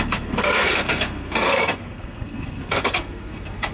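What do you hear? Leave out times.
Diesel engine of a heavily loaded log truck running low as it crawls downhill, under a rapid, irregular clatter of knocks and rattles.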